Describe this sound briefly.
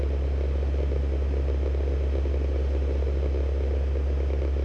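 Steady drone of an ATR 42-320's twin turboprop engines and propellers heard inside the cockpit in flight: a loud, unchanging low hum under a broad rush of airflow noise.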